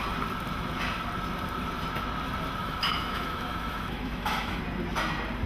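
Wooden spatula scraping and knocking against a small frying pan a few times as an omelette is folded, over steady background kitchen noise.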